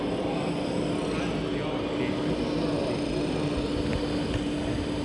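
Hydraulic pump of an RC model Liebherr 960 excavator running steadily with a constant hum while the arm and bucket dig into dirt, over background crowd chatter.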